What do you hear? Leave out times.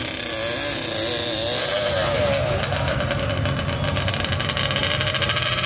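Sand drag racing: quad ATVs on paddle tires and a pickup truck running up a sand hill at full throttle, their engines revving and rising in pitch, over a steady rush of engine and tire noise.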